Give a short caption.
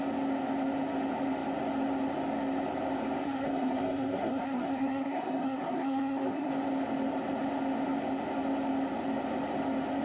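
Steady, unchanging drone at a glass lampworking torch bench: the rushing of the torch flame over a constant low hum.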